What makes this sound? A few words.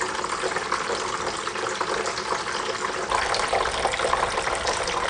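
fountain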